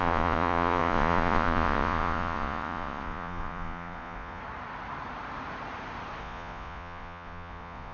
Exeter, UK - Underpass beneath A38 near Exeter Racecourse
This recording was made using a Zoom H4N. The recorder was positioned under the A38 so echoing traffic can be heard as well as the traffic above. This is one of the crossing points of Devon Wildland- with this level of noise would wildlife use this underpass to cross?...This recording is part of a series of recordings that will be taken across the landscape, Devon Wildland, to highlight the soundscape that wildlife experience and highlight any potential soundscape barriers that may effect connectivity for wildlife.